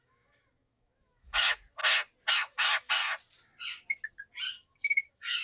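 Alexandrine parakeets screeching: a run of five loud, harsh calls about two a second starting a second in, then a string of shorter squawks and chirps.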